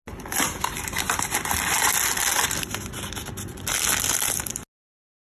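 Thin clear plastic packaging bag crinkling as it is handled and opened, with a sharp click about half a second in and louder crinkles near the middle and end. It cuts off suddenly.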